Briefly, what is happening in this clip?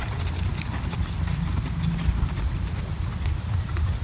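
Hoofbeats of a ridden horse moving over a sand arena footing, under a low steady rumble.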